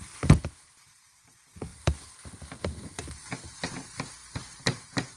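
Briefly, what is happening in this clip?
Scrambled eggs sizzling in a frying pan while a spatula stirs and scrapes them.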